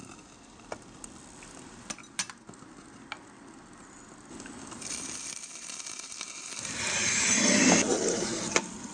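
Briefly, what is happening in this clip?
Small clicks of miniature cookware being handled.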